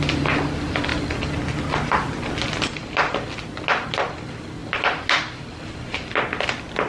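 Flexible black plastic nursery pot being squeezed and tapped to free a plant's root ball: irregular crinkling clicks and taps, one sharper than the rest a little past the middle.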